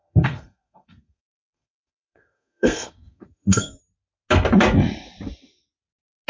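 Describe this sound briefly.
Metal engine parts and tools being handled off to one side: a string of separate knocks and clatters.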